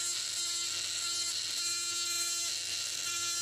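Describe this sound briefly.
Handheld electric mini grinder (rotary tool) with a small ball burr, running at a steady high-pitched whine while it grinds down a glued eMMC chip on a circuit board. The bit is worked slowly so as not to cut the board's traces.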